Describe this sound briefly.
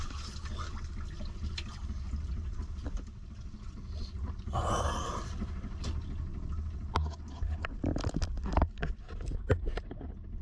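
Steady low hum of a boat motor.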